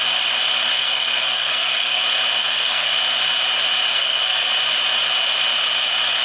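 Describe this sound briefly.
Bauer portable band saw, mounted upright in a stand, running and cutting flat steel bar stock to shape canoe-rack hooks: a steady motor-and-blade whine with a high ringing tone.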